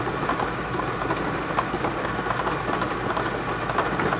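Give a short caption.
Air-mix bingo ball machine running: a steady rush of blown air with the balls rattling and clicking as they tumble.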